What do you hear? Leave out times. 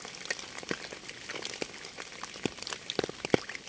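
Steady rain, with many separate drops striking close by.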